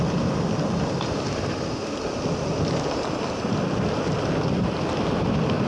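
Wind buffeting the microphone of a phone on an electric scooter ridden at speed: a steady, fluctuating rushing rumble.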